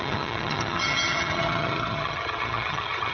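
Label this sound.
tractor engine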